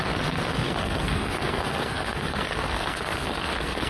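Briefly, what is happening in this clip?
Heavy downpour pelting a stone-paved street and pavements: a dense, steady hiss of rain.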